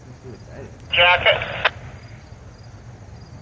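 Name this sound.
radio scanner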